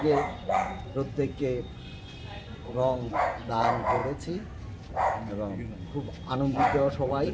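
A man talking in Bengali, in short phrases with pauses between them.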